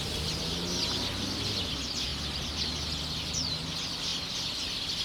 東里村, Fuli Township - Birdsong
After the rain, Birdsong, Traffic Sound
Zoom H2n MS +XY
Hualien County, Taiwan, 7 September, 18:06